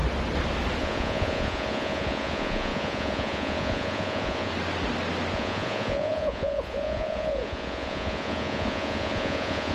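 River water rushing steadily over rocks and a small cascade. About six seconds in, a voice gives a brief wordless whoop.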